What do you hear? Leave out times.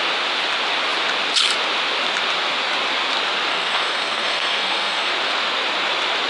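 Creek water rushing over rocks, a steady rush with no pauses.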